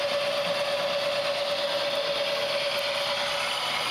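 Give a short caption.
Bridgeport Acu-Rite CNC milling machine running under power: a steady mechanical whine with one strong held tone.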